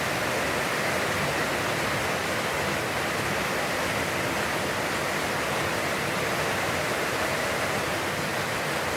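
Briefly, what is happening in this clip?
Heavy, constant rain falling, a steady even hiss with no breaks or thunder.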